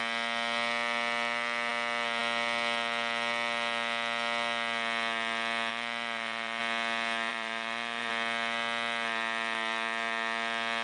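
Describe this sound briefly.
Mills 1.3 model diesel, a small two-stroke compression-ignition engine, running steadily at high speed with a continuous buzzing note.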